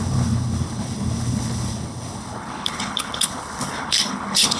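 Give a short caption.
A faint low hum.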